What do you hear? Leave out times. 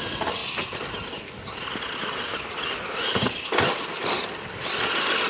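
Radio-controlled scale monster truck running on a dirt track: its motor whines, rising and falling as it speeds up and slides, with tyres scrabbling in loose dirt. Several sharp knocks are spread through it.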